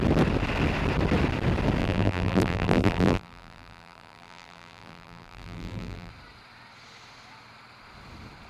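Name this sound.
wind noise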